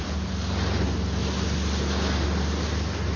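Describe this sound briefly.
Motor fishing boat running at speed through a choppy sea: a steady engine drone under the rushing wash of the wake and spray, with wind buffeting the microphone.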